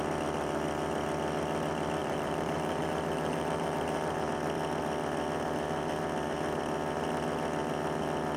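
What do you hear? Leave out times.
Powered paraglider's paramotor engine and propeller running steadily in flight, heard from aboard.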